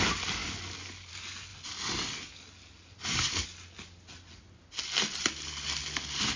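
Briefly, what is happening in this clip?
Plastic packaging crinkling and rustling in several bouts as it is handled.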